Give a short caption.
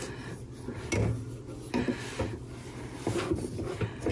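A cotton pad rubbing over the surfaces of an antique rotary telephone as it is wiped clean, with about six sharp light knocks and clicks as hands and pad touch the phone's hard body and metal cradle.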